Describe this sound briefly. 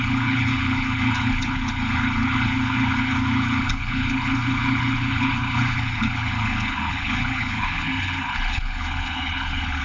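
Motorcycle engine running under way, heard up close from the bike itself.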